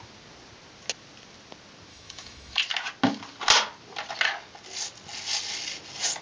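Hard plastic clicks and knocks from a vacuum cleaner's floor nozzle being handled and turned on its swivel joint, with one sharp snap near the middle. This is followed by scratchy rustling as plastic attachments are handled.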